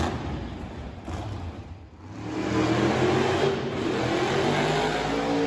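Monster truck engine revving hard in two surges: a short one at the start and a longer, climbing one from about halfway in.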